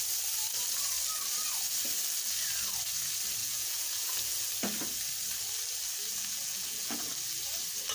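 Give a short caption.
Shredded cabbage and grated carrot sizzling in a steel pot of hot oil and margarine, a steady hiss that slowly dies down as the cold vegetables cool the pot.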